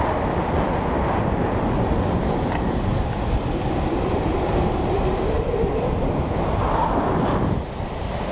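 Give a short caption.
Steady rush of wind on the microphone at downhill skateboarding speed, mixed with the roll of longboard wheels on asphalt.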